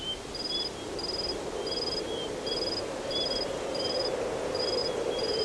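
Crickets chirping in a steady rhythm, a short high chirp about every three quarters of a second, over a low hum that slowly grows louder.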